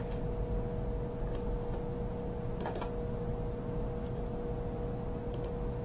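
A few faint computer keyboard and mouse clicks, about one and a half seconds in, around three seconds in and near the end, over a steady faint hum.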